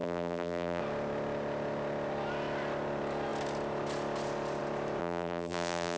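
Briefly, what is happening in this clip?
Wood chipper's engine and cutter running steadily at speed, a constant mechanical hum.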